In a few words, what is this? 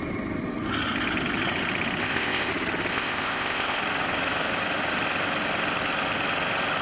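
tractor engine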